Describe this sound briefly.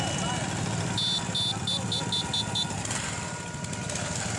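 A procession of old small motorcycles and mopeds riding past one after another, their small engines running steadily.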